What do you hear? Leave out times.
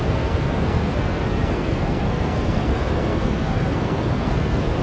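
Loud, steady rushing hiss of noise without any tone in it, heavier in the low end.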